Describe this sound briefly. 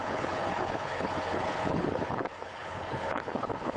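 Bruce SGV-200 single-clamp hydraulic vibratory hammer running, vibrating a steel sheet pile down into the ground: a loud, steady mechanical drone with a held pitch over a dense rumble.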